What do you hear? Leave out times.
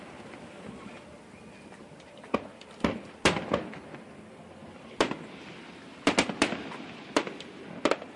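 Aerial fireworks going off.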